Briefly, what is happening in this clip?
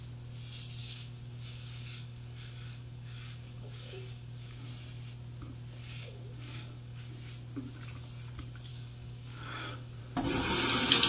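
Karve safety razor scraping through lathered stubble on the neck: a faint run of short, separate rasping strokes over a low steady hum.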